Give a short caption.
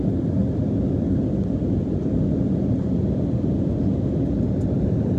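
Steady cabin noise of a jet airliner climbing after takeoff: a loud, even rush of engine and airflow, with a faint high whine above it.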